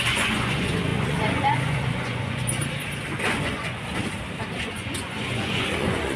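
Busy street-side ambience: background voices over a steady wash of traffic noise, with one sharp click about three and a half seconds in.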